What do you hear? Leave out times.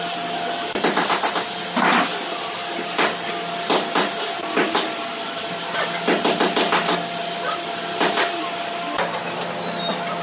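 Small pine wood blocks clacking and knocking as they are set down and pushed against each other on a paper-covered board, some knocks in quick runs of four or five.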